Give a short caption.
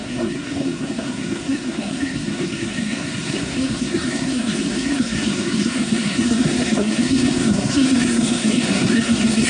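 Eizan Electric Railway 700-series single-car electric train approaching and passing close, its motor and wheel running noise growing steadily louder.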